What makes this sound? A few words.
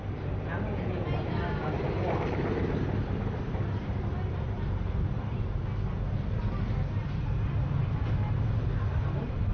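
background noise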